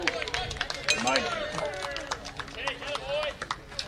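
Baseball game sound: several voices calling out and shouting from around the field and dugout, mixed with scattered sharp hand claps.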